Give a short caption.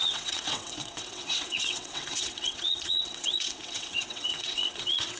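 Turkey poults peeping in runs of short, high notes that rise and fall, with scattered sharp taps and rustles of beaks pecking on newspaper, over a steady low hum.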